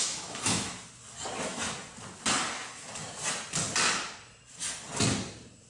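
Karate gi snapping and bare feet striking a tiled floor as a kata's strikes and kick are performed: about six sharp cracks, each ringing briefly in the room.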